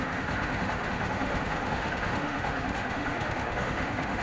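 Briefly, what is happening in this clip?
Chinese stationary diesel engine running steadily with a knocking diesel beat, belt-driving a plunger sprayer pump.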